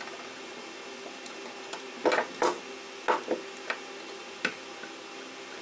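A few sharp clicks and knocks, the loudest bunched together around the middle: a screwdriver and small metal shotgun parts being handled and set down on a wooden workbench during disassembly.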